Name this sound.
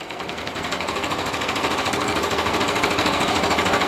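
sewing machine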